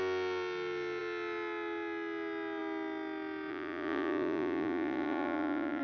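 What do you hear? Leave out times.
ACA Hurricane MKII 130 siren head, driven by a 4M Thunderbolt blower, winds up to a loud two-note wail, holds, and slowly winds down.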